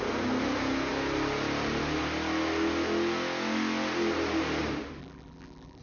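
Ford 7.3L Godzilla pushrod V8 making a full-power sweep on an engine dyno, loud, its pitch climbing steadily as it pulls from about 3,500 to 5,300 rpm under the dyno's load. It cuts off abruptly about four and a half seconds in as the pull ends at the top of the sweep.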